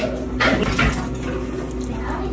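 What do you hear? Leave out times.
Sharp clicks and a short scrape of plastic serving utensils against plates while food is dished out.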